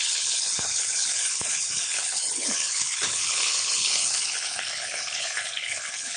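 Sliced onions sizzling in hot mustard oil in an iron kadhai: a steady frying hiss, with a few sharp clicks of the metal spatula against the pan.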